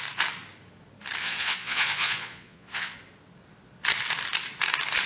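Qiyi MS 3x3 magnetic speed cube turned fast by hand: quick runs of plastic clicking and clacking in several spurts with short pauses between. It is new out of the box, turning fast with a slightly tight feel.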